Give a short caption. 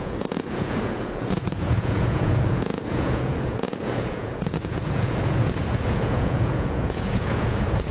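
Aerial fireworks shells bursting in rapid succession: many sharp bangs close together over a continuous low rumble.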